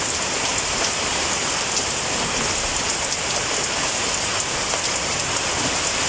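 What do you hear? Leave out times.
Heavy rain falling steadily on banana plants and trees as an even, unbroken hiss.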